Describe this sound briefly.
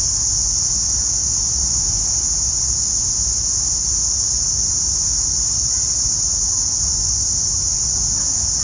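A steady, high-pitched insect chorus buzzing without a break, over a low rumble.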